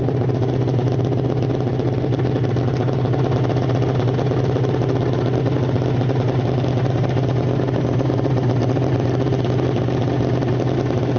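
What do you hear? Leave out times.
Custom hillclimb motorcycle engine idling steadily, a loud, even drone with no revving.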